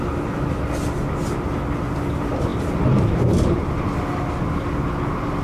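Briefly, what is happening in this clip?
Stockholm commuter train running along the track, heard on board.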